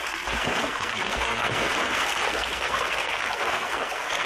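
Swimming-pool water splashing and lapping as a person wades waist-deep and moves his hands through it.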